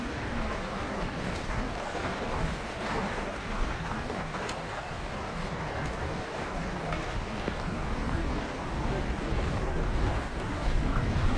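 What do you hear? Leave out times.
Steady rush of a shallow, muddy river flowing over its bed.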